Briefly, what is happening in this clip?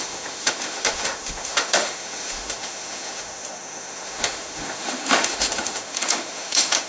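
Hard plastic parts of a Bruder toy garbage truck being worked by hand: irregular clicking and clattering as the rear bin-lifter, hopper and toy wheelie bin knock together.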